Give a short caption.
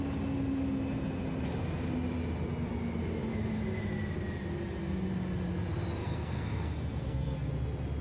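LiAZ 5256 city bus heard from inside the cabin while driving: diesel engine and drivetrain running.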